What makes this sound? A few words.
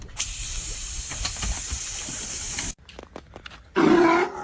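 hose spray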